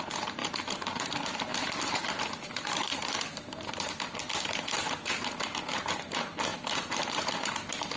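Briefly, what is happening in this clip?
Flour pouring into a glass mixing bowl on a kitchen scale.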